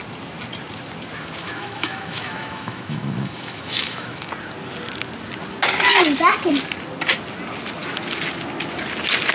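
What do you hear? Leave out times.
Small plastic rake scratching through garden soil and dead leaves in faint, scattered strokes.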